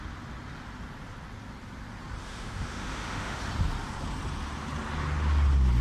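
Street traffic: a car passing on the road, its tyre and engine noise swelling and loudest shortly before the end, then dropping away suddenly.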